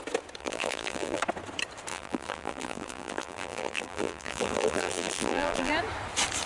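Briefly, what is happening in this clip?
Empty plastic milk jugs being handled and set down on a tabletop: a run of light knocks, clicks and plastic crinkles.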